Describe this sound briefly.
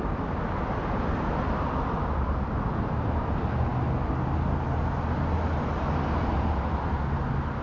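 Steady city road traffic: cars and other motor vehicles passing on a busy street, an even wash of tyre noise with a low engine hum.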